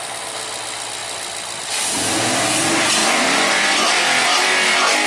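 Ford Mustang GT's 5.0L Coyote V8 idling steadily, then revved up about one and a half seconds in and held at raised revs, clearly louder. This is the run-up after a thermostat replacement and coolant refill.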